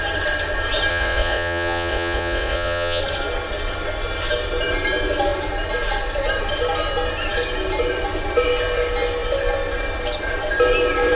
Dawn at Évoramonte hill, Alentejo, goats, dogs and birds make up the soundscape. Recorded with a stereo matched pair of primo 172 capsules into a SD mixpre6.